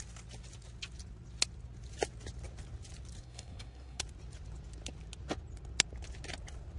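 Scattered light ticks and taps at irregular intervals, a few louder ones standing out, over a low steady rumble.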